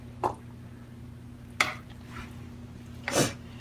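Serving spoon scooping green bean casserole out of a glass baking dish into a plastic bowl: three brief soft clicks and scrapes, one about a second in and one near the end. A faint steady low hum runs underneath.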